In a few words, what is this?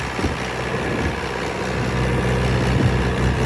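tractor engine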